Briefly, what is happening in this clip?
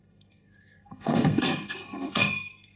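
Metal spoon knocking and clinking against a pan, with soft scraping, as cooked rice is spooned in.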